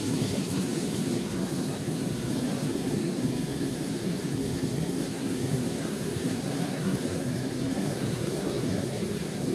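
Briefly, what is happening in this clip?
Fast-flowing, churning river water rushing steadily past.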